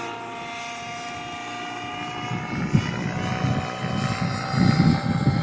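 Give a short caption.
A 700-size nitro radio-controlled helicopter flying aerobatics: its engine and rotor whine sweeps up and down in pitch again and again as it swoops and passes.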